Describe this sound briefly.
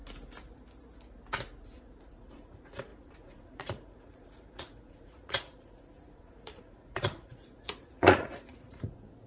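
Tarot cards being shuffled and laid down on a table: irregular sharp snaps and taps, with several louder ones scattered through.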